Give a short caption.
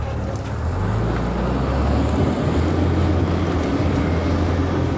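Diesel engine of a loaded MAN tipper truck working under load as it drives out of soft ground where it had got stuck.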